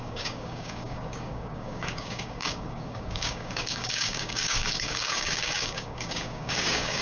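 Foil wrapper of a Prizm basketball card pack crinkling and tearing open in a few short rustling bursts, most of them in the middle.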